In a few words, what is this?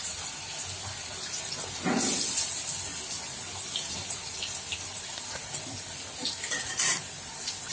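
frying oil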